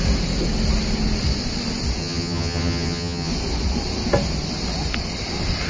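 Cicadas buzzing in the trees in chorus: a steady, unbroken high-pitched drone.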